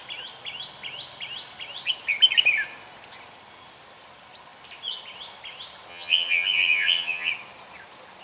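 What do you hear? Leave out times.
Red-whiskered bulbuls singing.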